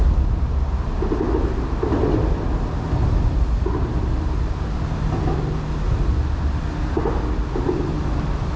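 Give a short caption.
Steady low rumble in a concrete lock chamber.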